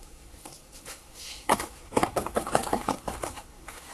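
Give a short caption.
Steel trowel scraping and knocking against a plastic basin while working and scooping wet sand-and-cement mortar: runs of sharp clicks and taps broken by several longer scraping passes.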